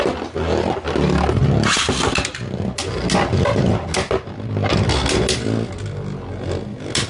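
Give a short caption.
Dusk Balkesh and Right Artemis Beyblade Burst tops spinning and clashing in a plastic stadium: a run of sharp clicks and clacks over a low whir.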